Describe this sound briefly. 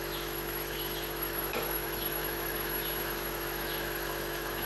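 Appalam bajji deep-frying in oil in a clay pot: a steady sizzle, with a few light clicks of a metal ladle against the pot as the fritters are turned.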